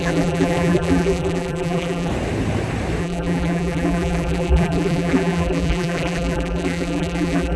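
Sea surf washing on a rocky shore with wind on the microphone, over a faint steady low hum.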